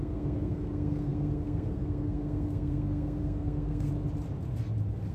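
Hong Kong MTR Q-Train, a Hyundai Rotem electric multiple unit, pulling away from a station platform, heard from inside the car. There is a low rumble with a steady hum that stops about four and a half seconds in.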